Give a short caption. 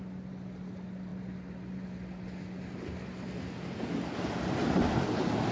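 Boat engine running with a steady hum over wind and water noise.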